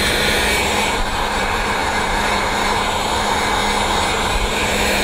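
Handheld heat gun running steadily, its fan blowing with a low, constant hum as it warms vinyl wrap film.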